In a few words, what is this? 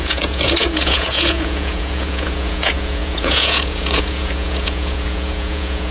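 barn owl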